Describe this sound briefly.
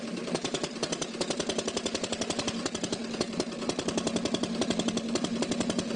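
1901 Triumph Prototype motorcycle engine running steadily on its stand, a fast, even stream of firing beats, while its tank-top control levers are set for the best running.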